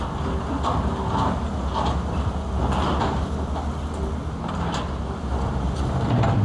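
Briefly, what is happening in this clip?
Diesel engines of several Caterpillar and Zoomlion crawler excavators running under load.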